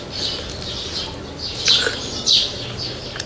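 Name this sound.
bird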